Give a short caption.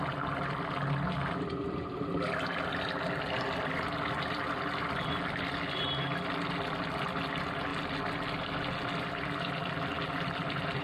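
Snail curry bubbling and crackling in a pot as it simmers, with a steady hum beneath it.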